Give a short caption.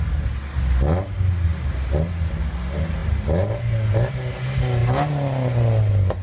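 Honda Civic EG engine through a Ganador full titanium exhaust, idling between quick throttle blips.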